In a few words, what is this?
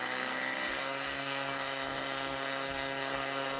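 fire pump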